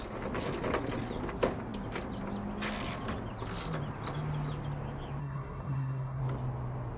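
Ratchet and socket of an ACDelco torque wrench clicking as a main-breaker nut is tightened toward 45 inch-pounds. The clicks are scattered, mostly in the first half, with a faint low steady hum from about halfway.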